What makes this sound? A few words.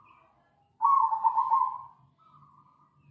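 zebra dove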